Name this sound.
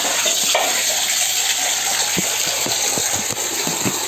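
running water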